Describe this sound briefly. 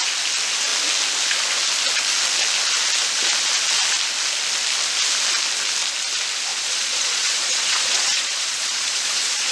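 Small waterfall falling in thin streams and drips onto rock and into a shallow pool, making a steady, rain-like splashing hiss.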